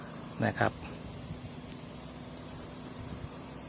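Steady, high-pitched insect chorus shrilling without a break.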